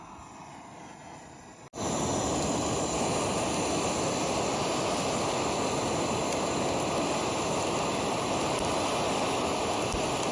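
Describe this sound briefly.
Handheld gas flame gun firing into lumps of charcoal in a grill to light them.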